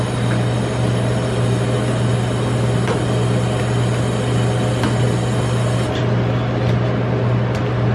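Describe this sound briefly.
Steady hum of a rolled-ice-cream machine's refrigeration unit under its cold steel plate, while a metal spatula smooths ice cream across the plate.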